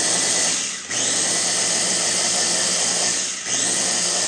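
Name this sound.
food processor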